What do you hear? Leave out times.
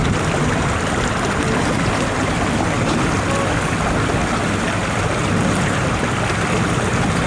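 Shallow river water running steadily over stones.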